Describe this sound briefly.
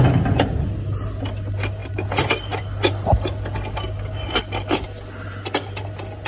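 Hand tools and metal engine parts clinking and knocking.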